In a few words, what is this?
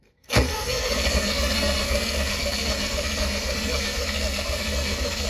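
engine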